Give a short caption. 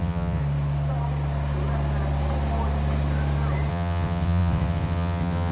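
Diesel engine of a one-third scale Flying Scotsman replica miniature locomotive idling at a steady low drone, with people chatting in the background.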